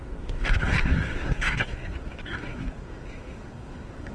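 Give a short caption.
Small terrier-mix dog playing close to the camera: panting and scuffling on a hardwood floor.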